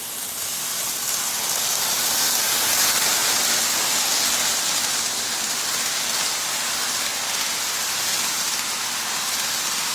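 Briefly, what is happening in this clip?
N-scale model train running on the track.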